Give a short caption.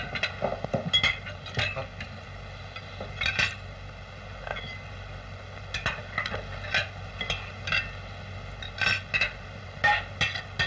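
Cutlery and crockery clinking and scraping at a meal table: many irregular sharp clinks of spoons and forks on plates and dishes, over a steady low hum.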